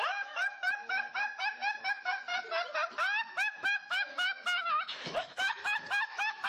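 A young man laughing uncontrollably in rapid high-pitched bursts, about four a second, each rising in pitch, with one sharp gasping breath in about four and a half seconds in.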